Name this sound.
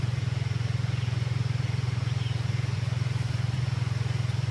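hum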